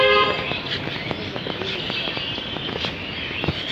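A vehicle horn toots once, briefly, at the start. After it come scattered light clicks and faint bird chirps.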